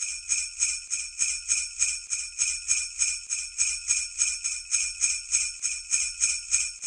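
Sleigh bells shaken in a steady rhythm, about three to four shakes a second.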